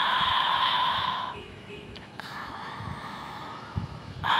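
A woman's forceful open-mouthed breath through a tightened throat, the ujjayi breathing sound: a loud breathy rush drawn in for about a second and a half, then, near the end, a second long forceful breath out.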